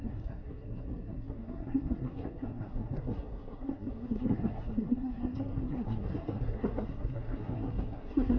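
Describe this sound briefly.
Electric train gathering speed, heard from on board: a motor hum that grows steadily louder, with wheels clicking over rail joints and the station points.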